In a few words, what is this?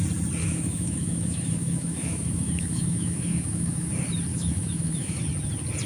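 insect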